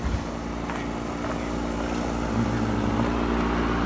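A steady low machine hum, growing slowly louder, with a short thump about a quarter second in.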